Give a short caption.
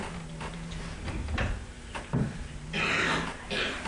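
A few scattered knocks and thumps with some rustling: handling noise in a small room. Two short low hums sound among them.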